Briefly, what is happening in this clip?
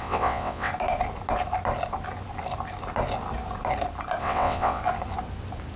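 Metal spatula stirring a thick surfactant bubble-bath mixture in a glass beaker, clinking and scraping against the glass in irregular taps. It is stirred slowly so as not to whip the mix into foam.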